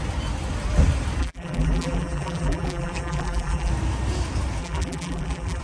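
Steady background ambience: a low rumble with an even hiss and faint voices, briefly cutting out about one and a half seconds in.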